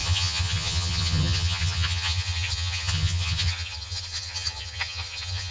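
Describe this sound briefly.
Bacon frying, a dense sizzle and crackle as it crisps.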